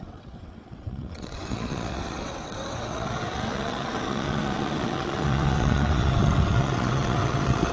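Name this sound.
tractor engine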